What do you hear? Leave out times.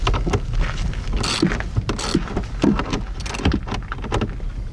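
Small metal clinks and clicks of a wrench and ring terminals on a battery post as a nylock nut is fitted and tightened, coming irregularly over a low steady rumble.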